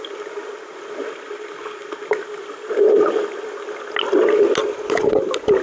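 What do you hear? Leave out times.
Muffled gurgling and sloshing of water, dull throughout.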